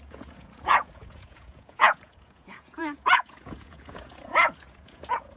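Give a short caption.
Pomeranian puppy barking: short, sharp single barks in irregular runs, about twenty in all.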